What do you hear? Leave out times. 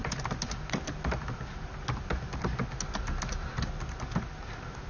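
Computer keyboard keys clicking as a line of code is typed, in irregular runs of quick keystrokes with short pauses between them.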